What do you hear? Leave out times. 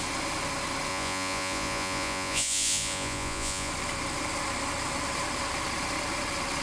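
Fire engine's diesel engine and road noise heard inside the cab while driving, with a steady whining tone and two short hisses.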